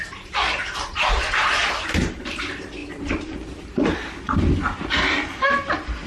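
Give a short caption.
Water from a handheld shower splashing in a bathtub in uneven spells.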